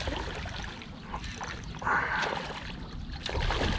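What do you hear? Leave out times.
Hooked barramundi thrashing at the water's surface, splashing in several bursts as it fights the line.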